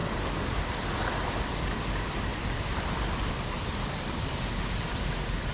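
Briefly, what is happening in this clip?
Ocean surf washing on a beach, a steady wash of noise, with wind buffeting the microphone in low rumbles.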